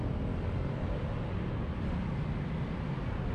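Dense rush-hour street traffic, mostly motorbikes, as a loud steady noise with no single vehicle standing out.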